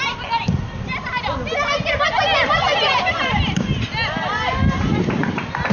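Women soccer players shouting and calling to one another across the pitch, several high voices overlapping in short calls, with a few dull low thuds.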